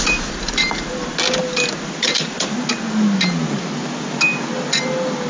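Ignition clicks and a brief electric whir that falls in pitch about three seconds in: a Nissan 240SX's newly installed Walbro 255 in-tank fuel pump priming as the key is turned on.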